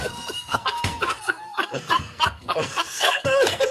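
Several people laughing together, their laughs overlapping in short repeated bursts.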